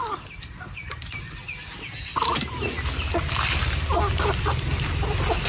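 Young chickens clucking in short, soft calls, with a couple of high falling peeps among them. The clucking gets louder about two and a half seconds in.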